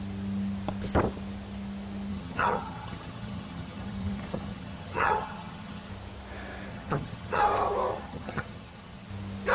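A dog barking, single barks a couple of seconds apart with two quick ones near the end. A sharp click about a second in and another around seven seconds, over a steady low hum.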